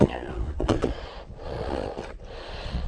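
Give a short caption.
Hooked northern pike thrashing at the surface beside a canoe: a few sharp splashes.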